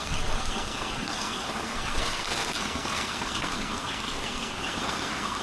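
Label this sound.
palm leaves, water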